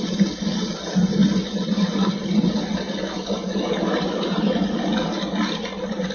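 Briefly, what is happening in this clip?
Glacial meltwater rushing steadily through a channel in the ice, a continuous wash of water noise.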